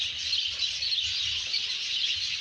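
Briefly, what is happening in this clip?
A large flock of lovebirds chattering: a dense, unbroken mass of high chirps.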